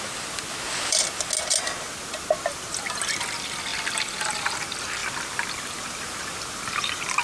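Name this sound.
cook pot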